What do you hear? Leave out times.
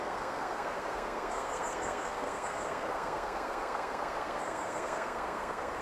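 Steady rush of the Azusa River's clear mountain water flowing over a stony bed.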